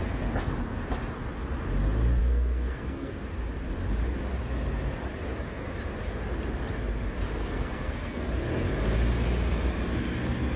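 City street traffic: a steady low rumble of passing cars and buses that swells about two seconds in and again near the end as heavier vehicles go by.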